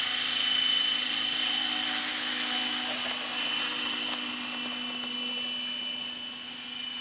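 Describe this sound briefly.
Electric-powered radio-controlled scale Hughes 500 helicopter with Raptor mechanics in flight.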